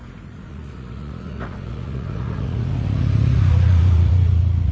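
A motor engine running as it approaches, a low drone getting steadily louder to a peak about four seconds in, then easing off slightly. A sharp click comes at the very start.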